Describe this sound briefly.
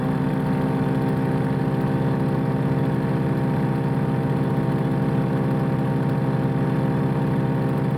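Hansa C16 wood chipper's engine running steadily at speed.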